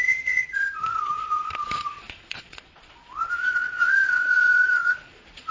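After a moment of silence, a person whistles a slow tune, holding single notes that step down and then rise again, with a pause in the middle and a few light clicks.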